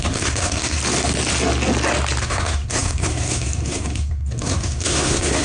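Clear plastic wrapping crinkling as it is handled and pulled off a rolled diamond-painting canvas, with a sharp, louder rustle about five seconds in.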